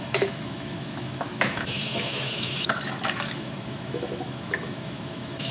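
Bathroom sink faucet running for about a second, about one and a half seconds in, then turned on again near the end with hands under the stream. Between the two, small clicks and taps of plastic toiletry bottles, caps and a toothbrush being handled.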